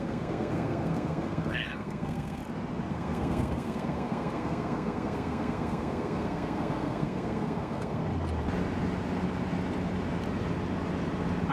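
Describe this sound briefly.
Noble M400's twin-turbocharged 3.0-litre Ford Duratec V6 heard from inside the cabin while driving.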